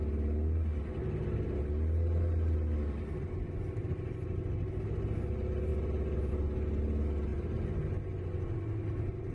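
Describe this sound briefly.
Small fishing boat's motor running steadily, its pitch rising and falling back a few times.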